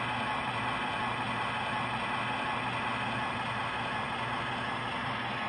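Simulated diesel engine idling from the MTH Proto-Sound 2 sound system in a converted American Flyer Alco model locomotive: a steady hum with hiss through the locomotive's small speaker.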